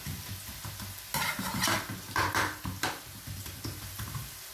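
Finely chopped onions frying in a pan, stirred with a metal spoon: irregular scraping strokes against the pan over a faint sizzle, loudest about one and a half to two and a half seconds in. The onions are nearly cooked through.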